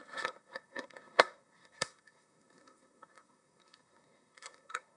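Handling of a mirrorless camera body in a cage as a lens is fitted to it: a run of sharp clicks and clacks, the two loudest about a second and a half and two seconds in, with lighter clicks near the end.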